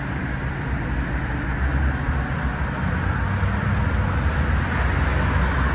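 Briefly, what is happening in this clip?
Road traffic.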